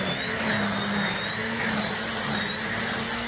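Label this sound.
power tool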